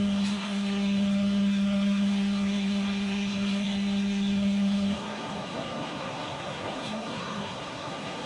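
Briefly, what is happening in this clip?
Biesse Stream B1 edgebanding machine running, a steady mechanical noise with a strong low hum.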